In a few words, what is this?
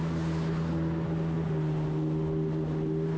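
jet ski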